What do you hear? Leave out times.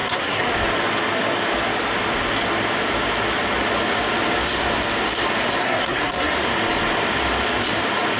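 A Chinese cleaver splitting shell-on prawns lengthwise on a wooden chopping board: short scraping, crackling cuts through the shell and a few knocks of the blade on the board, in several brief clusters. Under it runs a steady mechanical hum.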